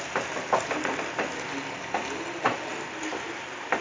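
Paneer, capsicum and onion sizzling in a frying pan while a wooden spatula stirs in the sauces, with scattered light knocks and scrapes of the spatula against the pan.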